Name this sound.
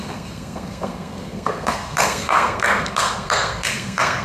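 taps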